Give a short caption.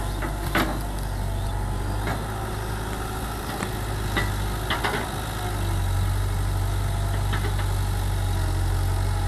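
Cat 313B crawler excavator's diesel engine running steadily under digging load, with scattered short clanks and knocks from the bucket and arm working.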